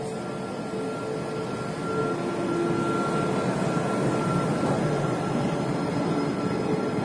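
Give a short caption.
Lastochka (Siemens Desiro RUS) electric multiple unit pulling in alongside the platform.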